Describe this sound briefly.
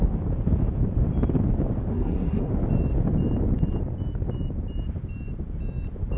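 Wind buffeting the microphone of a camera in paraglider flight, with a variometer's string of short, high beeps over it, the sound it makes in rising air.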